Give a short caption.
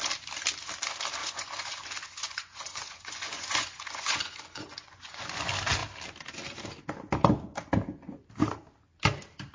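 Chef's knife cutting raw chicken breast on a wooden cutting board.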